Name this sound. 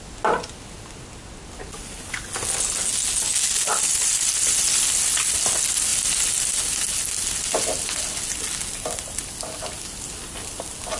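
sandwich toaster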